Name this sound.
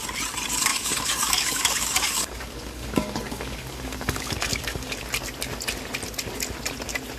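boiling water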